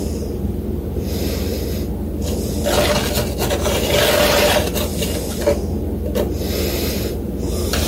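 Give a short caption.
Thin wooden stick stirring wet Cement All mix in a plastic cup: faint, uneven scraping and swishing, with a few sharp clicks.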